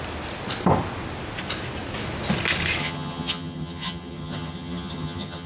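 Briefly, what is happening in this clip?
Handling noises of small shop tools on a metal lathe.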